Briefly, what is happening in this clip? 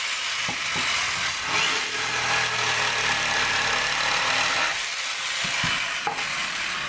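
Electric jigsaw sawing through a curved wooden plank.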